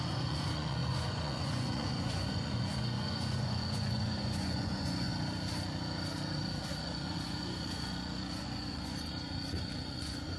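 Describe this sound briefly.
Steady low motor-like hum under a continuous thin, high insect trill from crickets.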